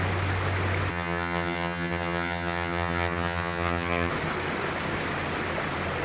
cascade du Sierroz, Aix-les-Bains, France - Passe à poissons
Avec la sécheresse le Sierroz est au plus bas et tout le flux d'eau passe uniquement par la passe à poissons aménagée à cet endroit près du pont du Bd Garibaldi. Quelques sons graves surnagent au dessus du bruit de l'eau, avion circulation automobile proche.